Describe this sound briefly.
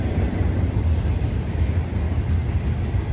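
Florida East Coast Railway mixed freight train rolling past at speed: a loud, steady rumble of steel wheels on the rails with clatter from the cars, unbroken as container, hopper and flat cars go by.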